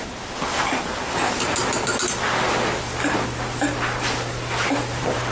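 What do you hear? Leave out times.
A bunch of keys jingling and clinking in a few short bursts.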